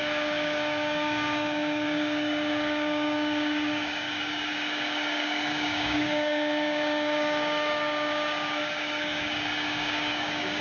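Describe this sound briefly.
CNC router spindle whining at high speed as its bit engraves grooves into a laminated particle-board panel, over a steady hiss of cutting.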